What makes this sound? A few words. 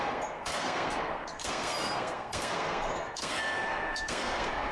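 pistol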